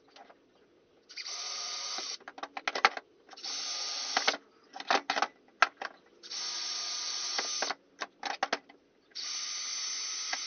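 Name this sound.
drill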